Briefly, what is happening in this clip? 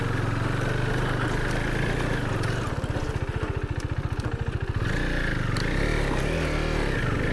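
KTM RC 390's single-cylinder engine running in low gear as the bike picks its way up a rocky, muddy dirt track, its revs rising and easing with the throttle.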